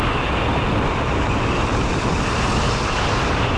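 Steady wind and road rush from riding a custom electric BWS 100 scooter, with a heavy low rumble of wind buffeting the microphone and no engine sound.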